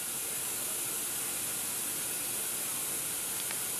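Steady loud hiss with a faint low rumble underneath and a single small click near the end; it cuts off suddenly just before the end.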